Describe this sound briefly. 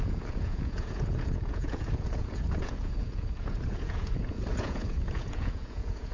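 Wind buffeting the microphone while a mountain bike descends a rough dirt trail: tyres rolling over loose dirt and stones, with a constant clatter of rattles and knocks from the bike.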